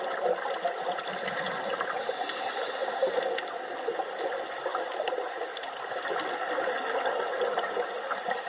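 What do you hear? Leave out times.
Underwater water noise picked up by a camera in its housing.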